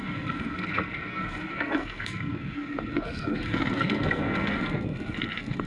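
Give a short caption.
Wind buffeting an action camera's microphone as a mountain bike is ridden over rough ground, with scattered clicks and knocks from the bike rattling and a faint steady high whine underneath.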